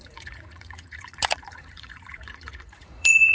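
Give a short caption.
Water gushing steadily from a Bestway sand filter pump's outlet into a plastic tub while the pump motor hums.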